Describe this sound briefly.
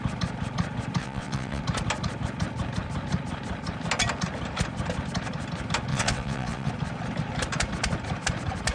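Vintage stationary engine running steadily, with a fast, even beat of sharp knocks over a low hum.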